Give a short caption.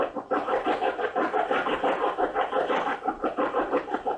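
Handheld spirit box radio sweeping through stations, giving a rapid, choppy stream of radio static and clipped sound fragments.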